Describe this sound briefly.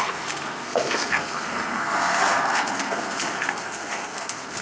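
Pit bulls play-wrestling, making dog vocal sounds.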